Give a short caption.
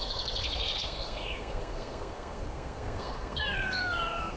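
Birdsong over steady background noise: repeated short falling chirps, a few sliding whistles and bursts of rapid trills.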